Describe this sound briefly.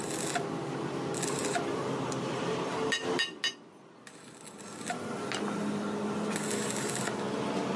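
Metalwork on a truck front axle.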